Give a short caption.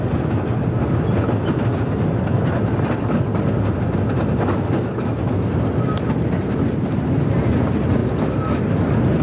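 Silver Speed miniature-gauge diesel streamliner train running along its track, heard from aboard: a steady, even running noise of the moving train and its wheels on the rails.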